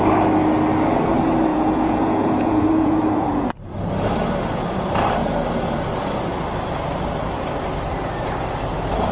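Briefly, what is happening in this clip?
Bus engine running as the bus moves slowly through an automatic bus wash, mixed with the steady noise of the wash's rotating brushes.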